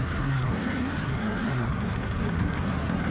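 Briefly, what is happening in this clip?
Gas string trimmer running steadily with its line cutting grass, the engine pitch dipping and rising slightly.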